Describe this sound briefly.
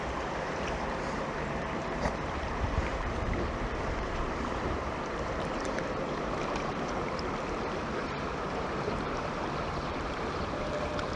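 Moving river water flowing steadily past a wading angler, an even rushing hiss.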